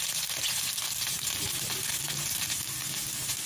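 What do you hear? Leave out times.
Chicken pieces sizzling as they fry in hot oil in a nonstick pan, with metal tongs clicking and scraping as the pieces are turned.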